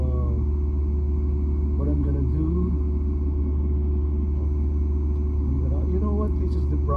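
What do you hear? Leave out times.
Car cabin noise while driving: a steady low rumble of engine and road.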